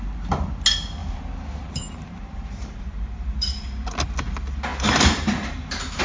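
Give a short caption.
Hand tools working on metal.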